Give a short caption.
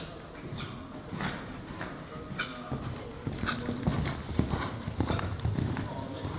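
Hoofbeats of a horse cantering on sand footing.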